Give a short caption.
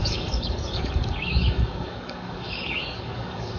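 Two shots from a Javaman Elkheart longbow, each a single sharp snap of the string on release.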